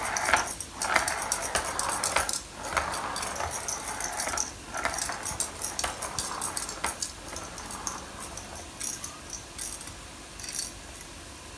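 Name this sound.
cat toy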